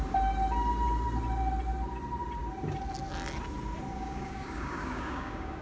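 Japanese ambulance's two-tone siren alternating steadily between a high and a low note (pii-poo, pii-poo), heard from inside a car's cabin over the low rumble of the engine and road.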